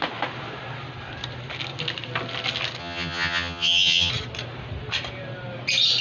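Light clicks and taps of a bowl, cooking-oil bottle and egg being handled on a glass tabletop, with a steady low hum behind. Two short, shrill, chirp-like bursts come about three and a half and six seconds in.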